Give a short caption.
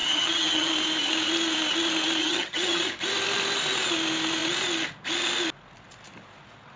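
Small electric mini food chopper running in pulses as its blades chop carrot and garlic.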